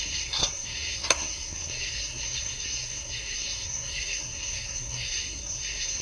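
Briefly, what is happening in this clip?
Steady chirping of insects, with a constant high whine and a fast, even pulse.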